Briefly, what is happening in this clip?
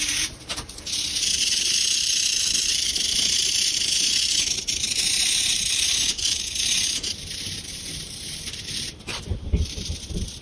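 Edding permanent marker being rubbed back and forth over a lampshade's inner ring to colour it black.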